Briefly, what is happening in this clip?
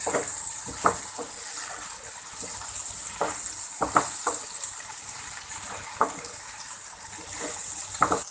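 Chopped okra sizzling in a frying pan while a spatula stirs it, scraping and knocking against the pan.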